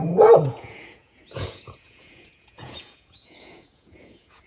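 Dog barking: one loud bark at the start, then a couple of fainter short calls, with faint high bird chirps in between.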